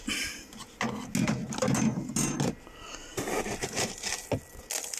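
Cat litter scooped with a slotted litter scoop and scattered over a plastic Blu-ray case in a litter tray: scraping and rattling with sharp clicks and pattering granules, heaviest from about a second in to nearly three seconds, then lighter ticks.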